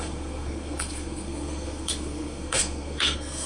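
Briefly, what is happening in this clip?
Close-up eating sounds of spicy instant noodles.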